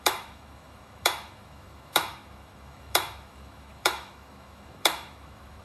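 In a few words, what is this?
metronome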